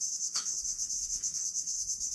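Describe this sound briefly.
Loud, steady, high-pitched insect chorus, unbroken throughout.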